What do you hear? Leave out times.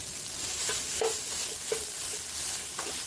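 Minced pork and diced filling sizzling in a hot frying pan while a plastic spatula stirs and scrapes through it, with sharp knocks of the spatula against the pan now and then. The sizzle fades a little.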